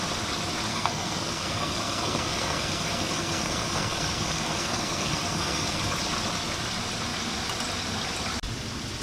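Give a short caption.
Breaded fish sticks deep-frying in hot oil in a steel wok: a steady sizzle. It is broken by a few sharp clicks of metal utensils and dishes.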